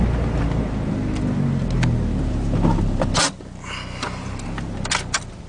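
1996 Dodge Neon's four-cylinder engine running as the car creeps into the garage, then switched off about three seconds in. A few light clicks follow near the end.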